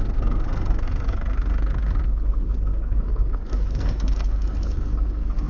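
Land Rover Discovery 1 driving slowly over a rough farm track, heard from inside the cab: a steady low engine and drivetrain rumble.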